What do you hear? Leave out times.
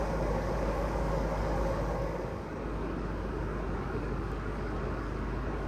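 Steady roar of an Airbus A330's cabin in flight, engine and airflow noise with a deep rumble underneath.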